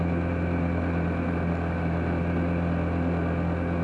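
Boat's outboard motor running steadily at trolling speed, a constant low drone that does not change.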